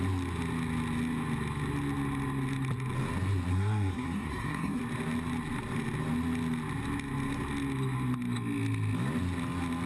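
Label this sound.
ATV engine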